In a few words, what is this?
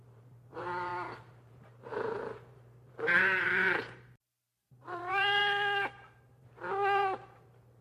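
cat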